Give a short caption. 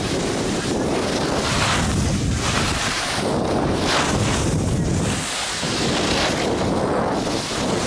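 Wind rushing over a handheld camera's microphone during a snowboard run, mixed with the board's edges scraping and hissing over spring snow.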